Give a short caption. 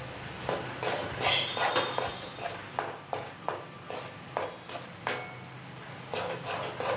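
A spatula scraping and knocking against a metal frying pan while stirring a thick paste of flour roasting in ghee.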